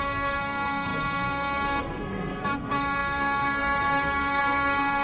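Locomotive air horn on an approaching Bangladesh Railway express train, sounding a steady multi-note chord: a long blast of about two seconds, a short toot, then a longer blast, with a brief toot near the end. A low rumble of the approaching train sits under it.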